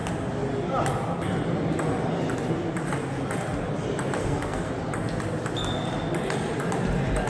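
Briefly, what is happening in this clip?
Table tennis ball clicking off bats and table in a serve and rally, with more ball clicks and voices from other tables in a busy hall.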